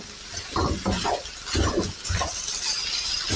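Plastic spoon stirring minced pork in a non-stick frying pan: quiet, irregular scrapes and light knocks against the pan, about two a second.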